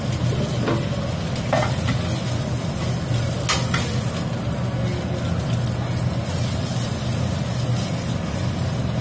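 Frying pans sizzling steadily on a gas hob, with a slice of French toast and pieces of meat cooking. Two sharp clicks, about one and a half and three and a half seconds in, as tongs knock against the pan.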